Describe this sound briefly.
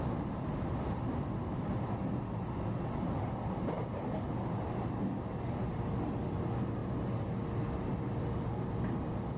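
Running noise of a JR East E721-0 series electric train heard from on board: a steady rumble of wheels on rail, with a faint steady whine from its Mitsubishi IGBT VVVF inverter and traction motors.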